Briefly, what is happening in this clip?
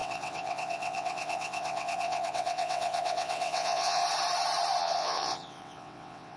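Mini lathe motor running with a steady whine.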